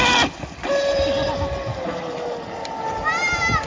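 Electric motor of a fibreglass RC catamaran running at speed, a steady whine whose pitch slowly drops as the boat pulls away. Short, high, wavering calls come in near the end.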